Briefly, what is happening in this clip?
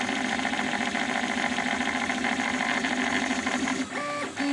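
Scratch-built RepRap Prusa i3 3D printer printing: its stepper motors whine in shifting pitches as the print head and bed move.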